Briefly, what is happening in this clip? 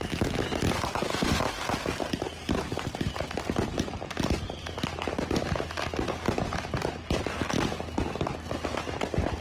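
Many fireworks and firecrackers going off at once: a dense, irregular barrage of sharp bangs and cracks with no pause, some much louder than others.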